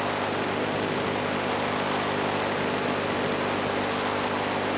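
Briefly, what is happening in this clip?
Steady hiss with a low, even hum beneath it, unchanging throughout: the noisy sound channel of a weak amateur television signal carrying no programme audio while its caption card is on screen.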